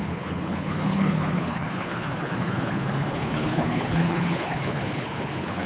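Classic car engines running as old cars drive slowly past, one after another. The low engine note swells about a second in, then stays steady.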